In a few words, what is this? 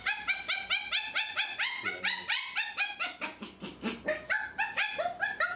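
dog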